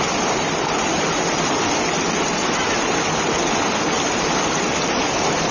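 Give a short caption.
Rocky stream rushing over and between boulders below a waterfall: a steady, even rush of white water.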